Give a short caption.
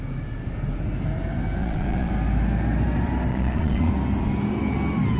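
Peterbilt 320 garbage truck's diesel engine running as its Amrep Octo automated side-loader arm works off the hydraulics. The engine pitch rises and falls several times, and there are a few metallic knocks from the arm and cart, with air-brake hiss.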